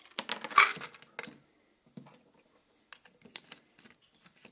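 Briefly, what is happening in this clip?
Plastic pill bottle being handled.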